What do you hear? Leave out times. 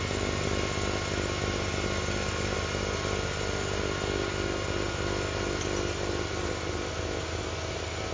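John Deere 1023E compact tractor's three-cylinder diesel engine running steadily while its 47-inch front snowblower throws wet snow.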